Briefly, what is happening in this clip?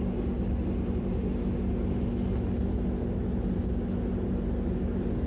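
Steady hum and rumble inside a moving electric passenger train.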